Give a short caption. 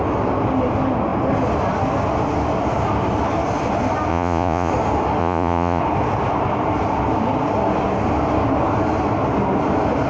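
Cabin noise of an MTR M-Train running on the Tsuen Wan Line: a steady rumble of wheels on track and traction motors.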